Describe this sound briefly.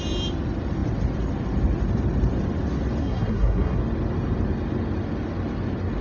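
Steady low road-travel rumble of a moving vehicle in city traffic: engine and tyre noise, rising and falling gently with speed.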